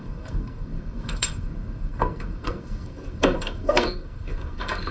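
A few light metallic clicks and knocks from a hand impact driver being handled and seated on a stuck screw, the strongest a pair about three and a half to four seconds in.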